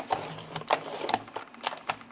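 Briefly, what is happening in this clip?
Stampin' Up paper trimmer being used to score cardstock along the diagonal.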